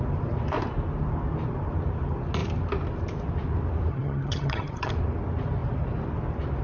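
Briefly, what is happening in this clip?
Serving ladle clinking against the pot and ceramic bowl as curry is spooned out, about seven sharp knocks.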